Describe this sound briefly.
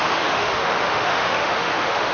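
Steady rush of water from a mountain waterfall: an even, unbroken noise with no distinct splashes.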